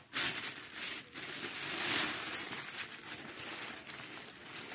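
Crinkling and rustling of something being handled, with a sudden start just under half a second in and the loudest stretch about two seconds in.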